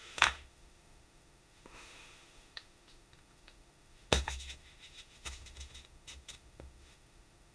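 Ink painting with a brush: faint scratching of the brush on paper and sharp taps of the brush against the ink pot, a small one about half a second in and a louder one with a dull knock about four seconds in.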